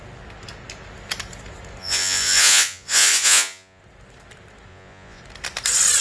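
Cordless impact driver with a socket bit rattling in three short bursts, about two, three and six seconds in, turning a pad pin on a dirt bike's front brake caliper.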